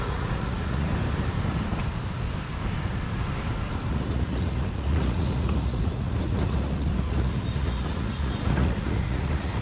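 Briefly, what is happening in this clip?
Steady road traffic noise: a continuous low vehicle rumble under a broad hiss.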